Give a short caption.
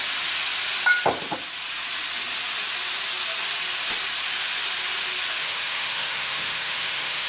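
Veal shanks and chopped vegetables sizzling steadily in a stainless steel sauté pan.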